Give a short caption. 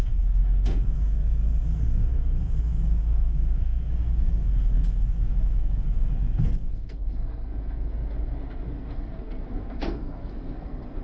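City bus running, heard from on board: a heavy low engine and road rumble with a few sharp knocks and rattles.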